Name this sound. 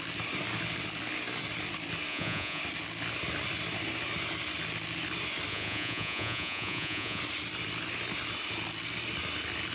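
hand mixer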